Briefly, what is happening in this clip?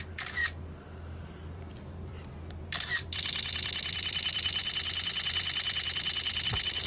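iPad camera shutter sound in burst mode.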